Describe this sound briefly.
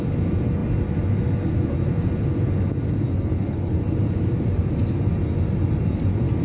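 Steady cabin noise inside an Airbus A320-family jet airliner in flight: a constant low rumble of engines and airflow, with a faint steady hum above it.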